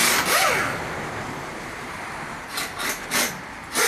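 A large mud-terrain truck tire being rolled by hand across a concrete floor: two loud knocks near the start, then a low rolling rumble with a few light bumps.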